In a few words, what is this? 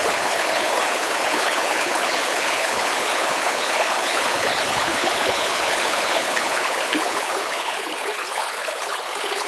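stream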